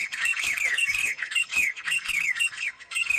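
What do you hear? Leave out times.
Grey francolin calling: fast runs of sharp, high, repeated notes in four bouts with short pauses between them, the last bout the loudest and densest.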